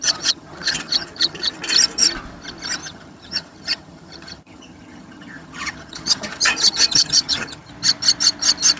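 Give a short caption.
Common myna nestlings begging.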